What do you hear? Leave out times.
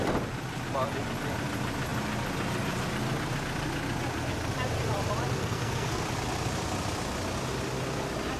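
A motor vehicle's engine idling steadily.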